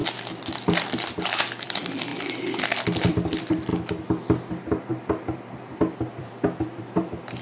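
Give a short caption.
Baseball trading cards being handled and flicked through in the hand, giving a run of quick small clicks.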